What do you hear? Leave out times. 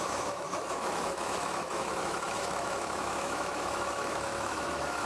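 Swaraj 735 FE tractor's three-cylinder diesel engine running steadily under load, its rear tyre churning up dirt as the tractor turns in place on one wheel.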